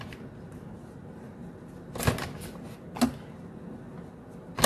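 A plastic bag of grated cheese crinkling in four short rustles as the cheese is shaken out and sprinkled over a tray of macaroni.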